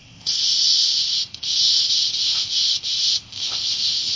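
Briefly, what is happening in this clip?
A cicada on the ground giving harsh bursts of buzzing as it is pestered: several short buzzes.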